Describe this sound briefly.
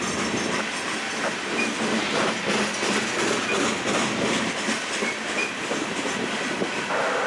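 Loaded coal cars of a Union Pacific unit coal train rolling past, a steady rumble of wheels on rail broken by many rapid clicks and clanks.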